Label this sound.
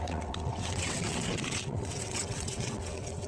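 engine drone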